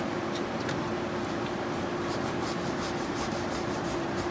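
Paintbrush strokes on a canvas: faint, quick scratchy brushing, a few strokes a second, sparse at first and steadier from about two seconds in, over a faint steady hum.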